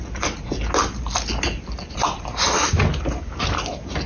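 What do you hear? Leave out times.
Close-miked chewing and biting of spicy chicken feet eaten by hand: many irregular wet smacks and crunchy clicks.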